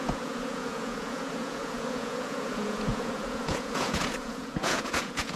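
Honeybees flying around their hive entrances, a steady buzzing hum. From about three and a half seconds in it is joined by irregular crunching footsteps on snow.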